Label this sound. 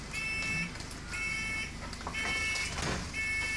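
bus door beeper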